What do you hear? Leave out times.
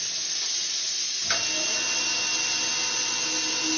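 4-inch side milling cutter on a Tormach PCNC 1100 mill slotting an aluminium heat sink, a steady machining noise with faint tones that shift as it cuts.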